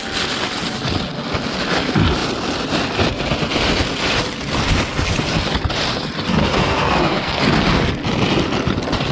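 Plastic bag holding a slab of cut honeycomb being handled and folded by hand, rustling and crinkling steadily with many small crackles and clicks.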